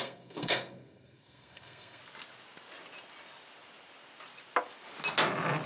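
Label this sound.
ratchet wrench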